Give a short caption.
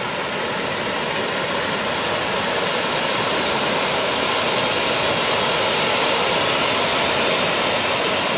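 Two silver firework fountains burning side by side, a steady rushing hiss of sparks.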